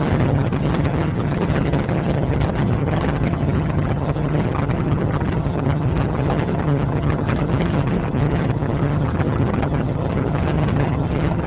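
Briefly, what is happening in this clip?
Wind buffeting the microphone held out of a moving passenger train, over the steady running noise of the coaches on the rails.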